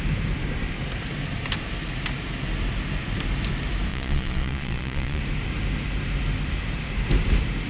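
Car driving, heard from inside the cabin: a steady low rumble of road and engine noise, with a few faint clicks about one and a half seconds in and again near the end.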